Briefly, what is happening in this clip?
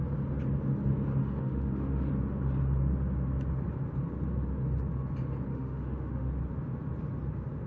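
Steady outdoor rumble of traffic and machinery.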